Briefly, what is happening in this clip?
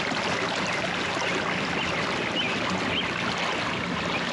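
Steady splashing and churning of water from the Old Town Sportsman PDL 106 kayak's pedal-driven propeller and its wake as the kayak is pedalled in tight circles.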